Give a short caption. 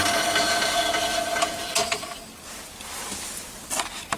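Myford ML7 lathe running with an end mill in its spindle, milling a brass block, a steady machine hum with a cutting hiss.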